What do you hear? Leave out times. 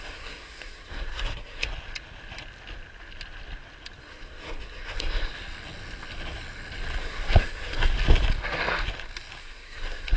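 Mountain bike rolling fast down a dirt singletrack, heard from on the bike.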